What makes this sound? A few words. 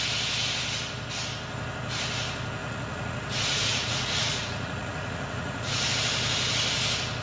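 hand scraping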